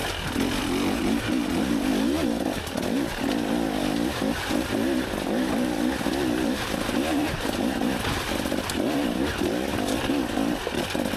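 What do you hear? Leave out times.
KTM 300 EXC TBI's single-cylinder two-stroke engine revving up and down constantly as the throttle is worked, ridden hard over rough, rocky ground.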